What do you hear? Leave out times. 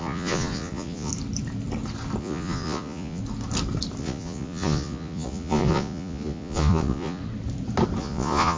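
Kittens chewing raw liver, quiet and wet, with a few sharp clicks and taps scattered through.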